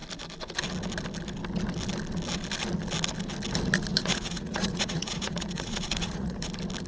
Lithuania, piece of cardboard on Maneiciai mound - piece of cardboard on Maneiciai mound
recorded with contact microphones. found object: piece of cardboard in wind